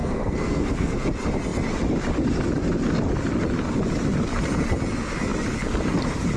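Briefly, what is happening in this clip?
Steady wind noise on the camera microphone of a mountain bike rolling along a dirt trail, mixed with the tyres running over the dirt.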